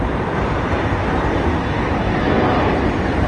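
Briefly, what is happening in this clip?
Engines of an Embraer E175 regional jet climbing out after takeoff.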